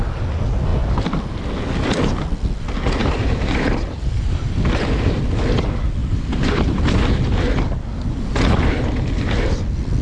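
Mountain bike riding down a wet dirt track, heard through a body-mounted camera: wind rushing over the microphone with the rumble and rattle of the bike over the track, and frequent short surges.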